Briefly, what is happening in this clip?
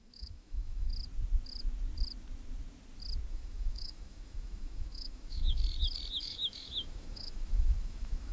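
Outdoor wildlife ambience fading in.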